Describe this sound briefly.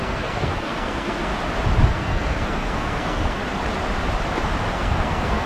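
Steady rush of a shallow, rocky mountain river flowing over stones.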